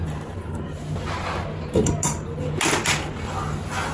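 Clear plastic lid being fitted and clamped onto a stainless-steel mixer-grinder jar: four sharp plastic clicks and knocks, two about two seconds in and two close together near three seconds.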